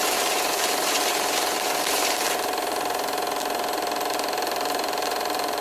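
Steady mechanical whirr with a constant mid-pitched hum, as of a small motor running, starting abruptly and holding even.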